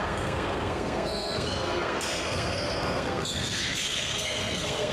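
Indoor basketball game: a basketball bouncing on the court amid the echoing noise of play, with short high squeaks and some voices in the hall.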